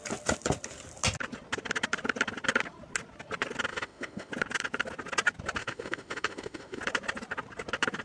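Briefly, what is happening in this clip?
Small kitchen knife cutting pickles on a plastic cutting board.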